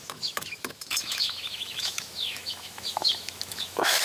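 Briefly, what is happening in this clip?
Fingers cracking and peeling the shell off an unhatched duck egg: a quick, irregular run of sharp crackles and snaps.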